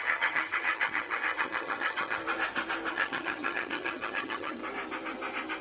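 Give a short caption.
Steam locomotive chuffing in a steady, rapid rhythm.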